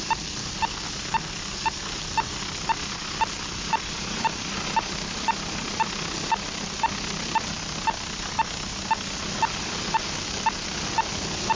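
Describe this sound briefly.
Hughes 500 helicopter hovering with a steady drone.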